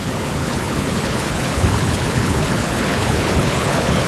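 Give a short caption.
Steady rain with thunder.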